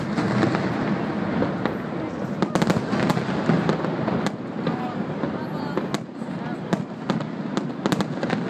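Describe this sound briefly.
Aerial fireworks display.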